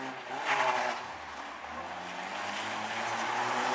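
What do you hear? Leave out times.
Lada saloon's four-cylinder engine revving hard, its pitch rising and falling again and again as the car is driven around a tight course.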